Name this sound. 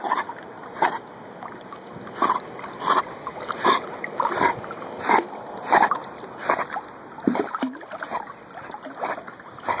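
water splashing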